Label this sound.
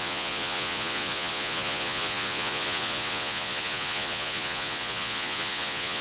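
hammer drill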